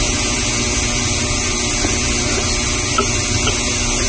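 Steady electrical mains hum with a faint high-pitched whine over it, and two faint ticks a little after three seconds in.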